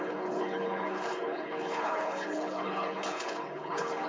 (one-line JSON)
{"title": "Marché, Bourgueil, France - Brocante bells", "date": "2014-08-03 11:33:00", "description": "During the brocante (second hand/antiques) market in Bourgueil the church started tolling this tune. At first I stood outside the church and then walked under the covered market place, where you can hear brief sounds of people's conversations.\nRecorded with ZOOM-H1, edited with Audacity's high-pass filter to reduce wind noise.", "latitude": "47.28", "longitude": "0.17", "altitude": "47", "timezone": "Europe/Paris"}